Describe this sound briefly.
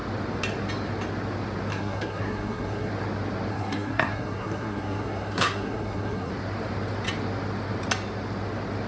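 Hollow white metal tubes of a laundry organizer frame clinking and tapping against each other as they are handled and fitted together, in scattered sharp clicks, a few louder than the rest. A steady low hum runs underneath.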